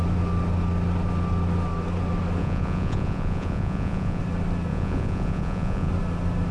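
Tractor engine running at a steady low drone, heard from inside its cab, with a combine harvesting corn alongside.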